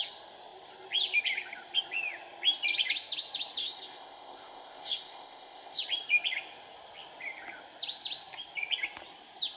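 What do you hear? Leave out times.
Red-whiskered bulbul singing short, quick warbled phrases: a couple early on.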